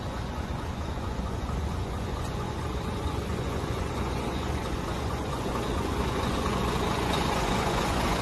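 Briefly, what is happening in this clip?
A 2001 Scania 124L 420's 11.7-litre straight-six diesel engine idling steadily.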